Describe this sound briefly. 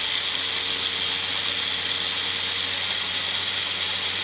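Brushless outrunner motor driving a homemade RC helicopter main rotor gearbox on test.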